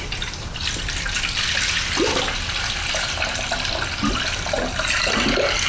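Tap water pouring from a plastic bucket into a funnel on a car radiator, splashing steadily, with gurgles from about one and a half seconds in as the cooling system fills with water for a flush.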